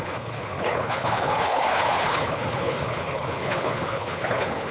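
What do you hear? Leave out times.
Cat 329E hydraulic excavator's diesel engine running under load while its demolition crusher jaws bite into and tear at a concrete-block and steel building, with scattered cracks, crunches and metal clanks of breaking masonry and debris.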